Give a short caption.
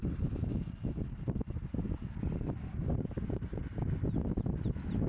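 Wind buffeting the phone's microphone: a low rumble that rises and falls with the gusts.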